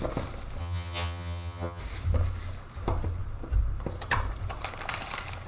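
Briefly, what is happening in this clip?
Plastic wrapping on trading-card packaging torn and crinkled by hand.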